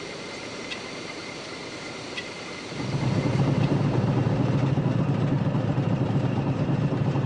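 Steady hum of a century-old water turbine in a hydroelectric plant, with a thin high whine and a faint tick about every second and a half. About two and a half seconds in it gives way to the louder, steady rumble of a narrow-gauge train hauled by a class 1099 electric locomotive running along the track.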